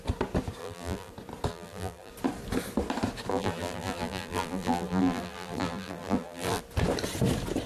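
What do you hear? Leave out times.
Hands rummaging in a cardboard box, rustling and handling its contents, with many scattered light clicks and taps.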